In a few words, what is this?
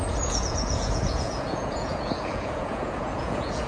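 bird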